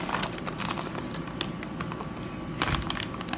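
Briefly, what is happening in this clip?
Hands scattering and pressing shredded cheese onto a casserole in a parchment-lined baking tray.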